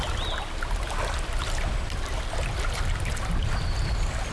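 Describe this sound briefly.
Small waves lapping and washing onto a sandy beach, a steady water wash that swells and ebbs irregularly, with a low rumble underneath.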